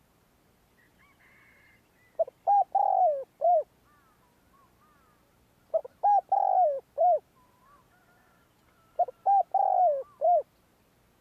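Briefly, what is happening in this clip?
Spotted dove cooing.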